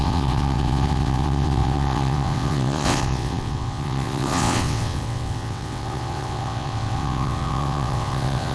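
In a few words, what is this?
car engine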